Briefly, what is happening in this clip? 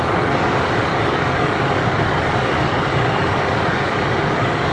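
Steady city street traffic heard from high above.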